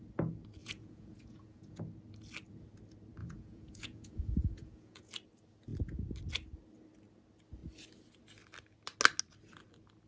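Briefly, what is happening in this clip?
Close handling of small plastic containers, lip gloss tubes and a plastic pill organizer, giving scattered sharp clicks and snaps of caps and lids.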